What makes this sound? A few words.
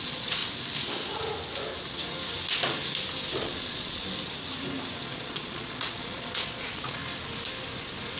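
grilling meat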